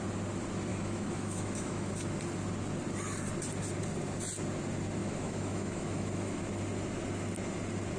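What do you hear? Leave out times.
Steady low machine hum.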